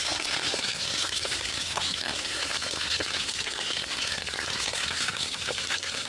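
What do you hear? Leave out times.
Whole fish frying in hot oil in a wok, sizzling with dense crackling pops.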